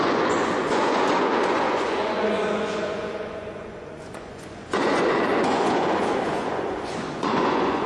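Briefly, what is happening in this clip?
Tennis ball struck by rackets in a rally.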